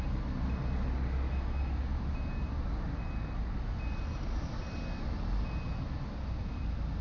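A vehicle's reversing alarm sounding a short high beep a little more than once a second over a heavy low rumble of engine and street noise.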